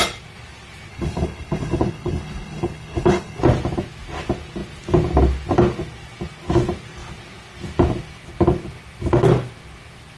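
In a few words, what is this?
mixing bowl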